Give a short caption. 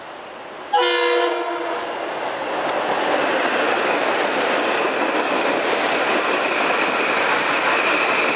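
Metro-North electric commuter train passing through the station at speed.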